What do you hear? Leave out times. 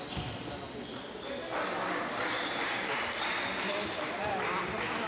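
Basketball bouncing on a hardwood gym court during play, with short high sneaker squeaks.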